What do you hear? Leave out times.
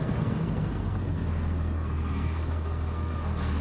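A Blue Bird CS transit bus's Cummins ISC six-cylinder diesel, running steadily as heard from inside the cabin while the bus drives along.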